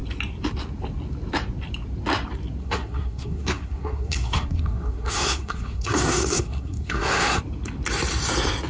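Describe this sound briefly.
Close-up eating sounds: chewing and crunching of noodle soup and kimchi, with small irregular clicks of chopsticks and a wooden spoon against a stoneware pot.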